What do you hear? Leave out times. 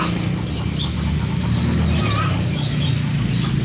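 Chickens clucking in short, repeated calls.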